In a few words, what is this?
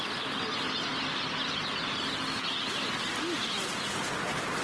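birds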